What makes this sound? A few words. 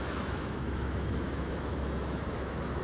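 wind and surf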